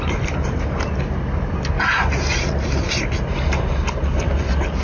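Close-up eating sounds: small wet clicks of chewing and of a cooked octopus being pulled apart by hand, with one brief louder burst about two seconds in.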